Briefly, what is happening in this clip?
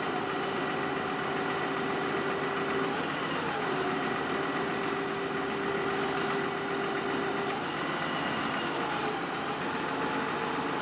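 Dodge 5500 bucket truck's 6.7-litre Cummins turbo-diesel running with the PTO engaged to drive the Altec boom hydraulics. A steady whine rides on the engine, stepping down and back up in pitch several times as the boom is worked.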